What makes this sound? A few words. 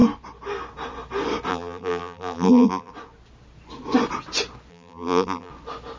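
breathing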